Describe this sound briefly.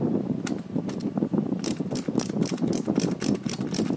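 Screwdriver turning out a screw from a toy ride-on car's plastic chassis, giving a run of rapid clicks over a low scraping rustle.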